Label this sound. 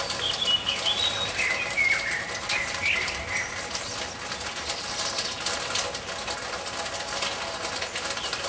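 bird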